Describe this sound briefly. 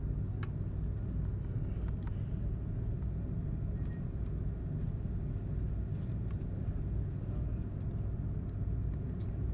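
Airliner cabin noise while taxiing: a steady low rumble of the jet engines at idle and the wheels rolling over the taxiway, heard from inside the cabin, with a few faint clicks.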